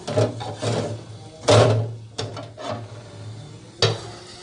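Wooden spatula scraping and rubbing against a metal tawa as a stack of rotis is turned, with a sharp loud clank a little under halfway through and another knock near the end, over a low steady hum.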